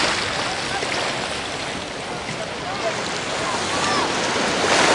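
Seaside ambience: a steady wash of small waves and wind, swelling at the start and again near the end, with faint distant voices.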